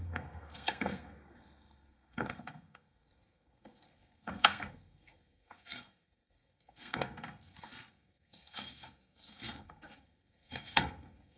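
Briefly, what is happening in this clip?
Kitchen knife chopping a red onion on a wooden cutting board.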